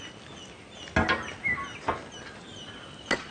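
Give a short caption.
Steady outdoor background with birds chirping.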